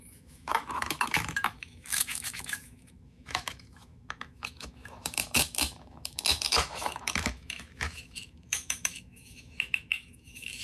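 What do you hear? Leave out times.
Plastic toy food being handled: clicks and taps of plastic pieces set down on the table.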